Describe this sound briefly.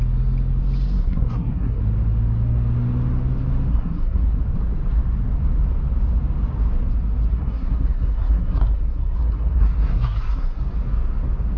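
A car driving along town streets: a steady low rumble of engine and road noise.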